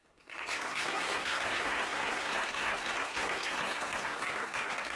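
Audience applause from a room of people clapping, beginning about half a second in and holding steady.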